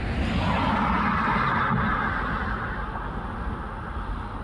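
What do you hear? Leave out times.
A car driving past on the street.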